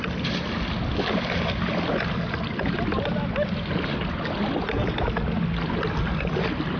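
Water sloshing and splashing around legs wading through a shallow river, with scattered small drips and splashes from a wet nylon cast net being carried and swung.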